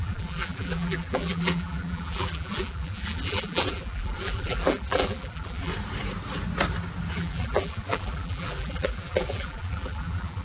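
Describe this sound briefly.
Fluffy slime made from glue and face cream being stretched, folded and squished by hand, giving scattered faint clicks and pops.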